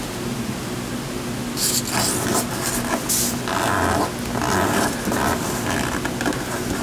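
Origami paper rustling and crinkling as it is folded and creased by hand: soft, scattered scrapes, a little louder about halfway through.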